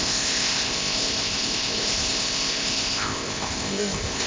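Fiber laser cutter's assist gas hissing steadily from the cutting head as the laser pierces and cuts sheet metal, over a faint steady machine hum.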